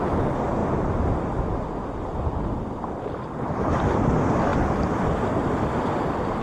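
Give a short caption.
Sea surf washing onto a pebble shore, with wind rumbling on the microphone.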